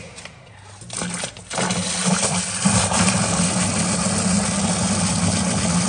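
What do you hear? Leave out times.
Steel drain-snake cable clicking and knocking against a clogged floor drain as it is worked in by hand.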